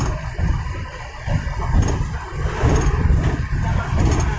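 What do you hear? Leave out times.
Road and wind noise from a moving vehicle: a loud low rumble that rises and falls unevenly.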